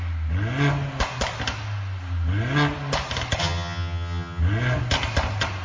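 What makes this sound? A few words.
car exhaust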